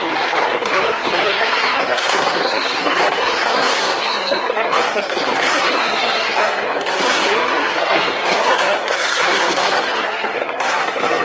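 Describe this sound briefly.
Fireworks going off in a dense, continuous barrage of bangs and crackles.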